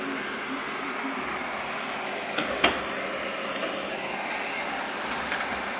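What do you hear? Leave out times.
Shark robot vacuum running steadily, a constant motor-and-suction noise.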